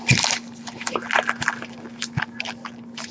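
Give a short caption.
Foil-wrapped Topps Platinum trading-card packs crinkling and rustling as they are handled, shuffled and stacked on a tabletop, with irregular taps and clicks.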